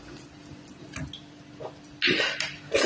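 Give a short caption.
Close-up wet mouth sounds of eating ogbono soup and fufu by hand: chewing and slurping in several short bursts.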